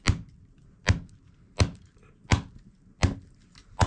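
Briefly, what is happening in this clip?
A large knife chopping a slab of pork on a wooden chopping block.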